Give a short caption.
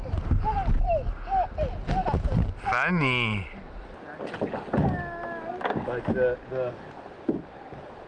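Small children's voices.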